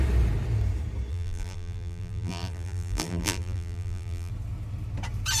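1983 Chevy C20's carbureted 350 small-block V8 running just after a cold start without choke, its revs settling to a steady idle about a second in. A few light knocks come near the middle, and a brief high-pitched sound near the end.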